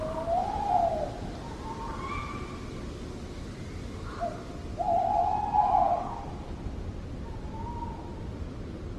Negast forest, Schupperbaum, Rügen - Owl [Waldkauz] duette#2
Owl (Waldkauz) couple (male/fem) in the woods - for daytime they split - at night they call and find each other
overnight recording with SD Mixpre II and Lewitt 540s in NOS setup